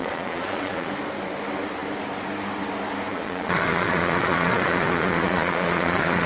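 Four-engine turboprop transport aircraft running on the ground, its engines and propellers giving a steady whooshing drone. The sound gets louder and brighter all at once about three and a half seconds in.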